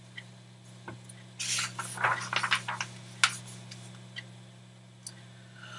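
A page of a large paperback picture book being turned by hand: paper rustling and flapping for about two seconds, ending in a light tap, over a faint steady hum.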